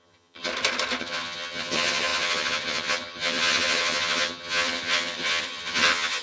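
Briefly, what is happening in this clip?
Small plastic Cherry MX switch housings clattering and rattling against a plastic salad-spinner basket as they are stirred and rubbed around by hand while being rinsed in distilled water.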